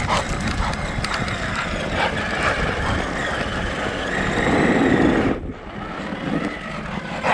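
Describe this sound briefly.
Traxxas Summit RC truck's electric motor and gearbox running with a steady whine at low speed, heard close up from a camera mounted on the truck, its tyres crunching over gravel.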